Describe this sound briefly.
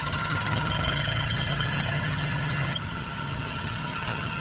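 Eicher 333 tractor's three-cylinder diesel engine labouring under a heavy load as it drags a fully loaded sand trolley up a slope.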